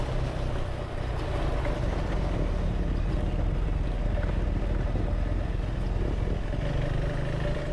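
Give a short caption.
KTM 390 Adventure's single-cylinder engine running under way on a dirt road, its pitch rising and falling with the throttle.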